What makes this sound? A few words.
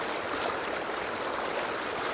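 river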